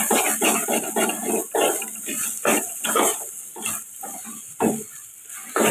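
Wooden spatula stirring and scraping spiced onions and garlic around a black cooking pot, in irregular strokes about two or three a second. The masala is being fried until the raw smell of the ground coriander and chilli goes.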